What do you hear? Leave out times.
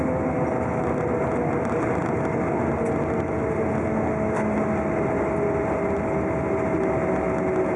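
Steady cabin noise inside a Boeing 777-300ER rolling on the ground after landing, with the engine hum and a steady whine. A lower tone slowly falls in pitch.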